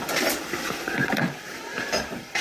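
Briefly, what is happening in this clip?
A door being opened.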